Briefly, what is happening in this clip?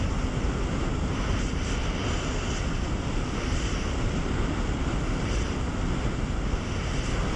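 Jet ski running steadily at speed: continuous loud engine and water-jet noise mixed with the rush of spray churning in its wake.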